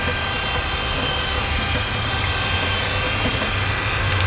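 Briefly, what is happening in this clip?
Small electric motors whirring steadily: a low hum with several high, steady whines over a hiss, unchanging throughout.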